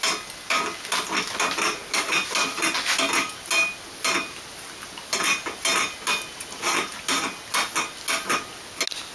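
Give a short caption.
A dog licking an emptied stainless-steel food bowl in a metal stand.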